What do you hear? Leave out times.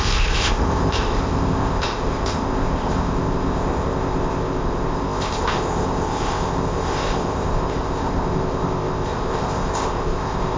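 A vehicle engine running at a steady speed, heard on board over a heavy low rumble of wind and road.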